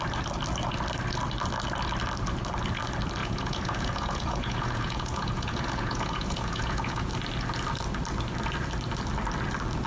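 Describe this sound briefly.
Keurig single-cup coffee brewer dispensing, a thin stream of coffee pouring steadily into a paper cup with a fine, dense spatter.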